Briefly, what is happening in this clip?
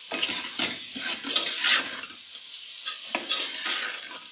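Metal slotted spoon stirring and scraping minced meat around a metal pot, clinking against the pot, over a steady sizzle of frying.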